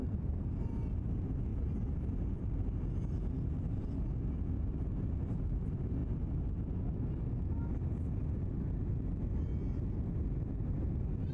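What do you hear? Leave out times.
Steady low cabin noise of an Airbus A321 airliner on final approach, engine and airflow noise heard from a window seat, holding an even level throughout.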